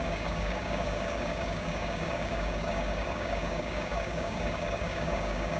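Aquarium pump running with water bubbling: a steady low hum under an even bubbling wash.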